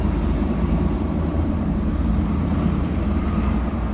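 Jet engines of an Airbus A320 moving along the airfield, heard at a distance: a steady low rumble.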